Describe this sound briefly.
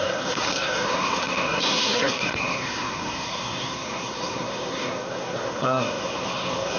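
Electric ducted fan of a small RC foam F-18 Hornet jet whining overhead: one steady tone with overtones, wavering slightly in pitch.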